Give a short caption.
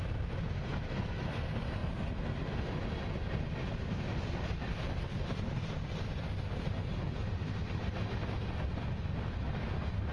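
Freight train cars rolling steadily past close by: the even noise of steel wheels running on the rails.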